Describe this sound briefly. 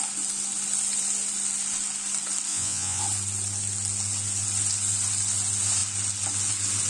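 Egg chicken chow mein sizzling steadily in a nonstick frying pan over high heat, while a wooden spatula stirs and tosses the noodles, chicken and egg in the pan.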